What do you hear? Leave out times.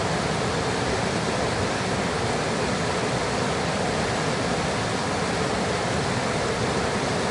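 Rocky mountain stream rushing steadily over boulders.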